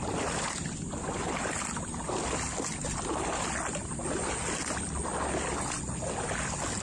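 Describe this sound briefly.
Boots wading through shallow floodwater, a splashing slosh with each stride in a steady walking rhythm.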